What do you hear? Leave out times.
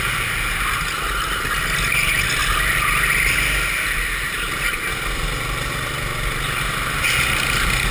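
Go-kart engine running hard, heard from the kart itself.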